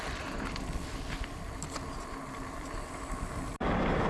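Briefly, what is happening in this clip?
Wind buffeting a moving microphone: a loud, steady rush with heavy rumble.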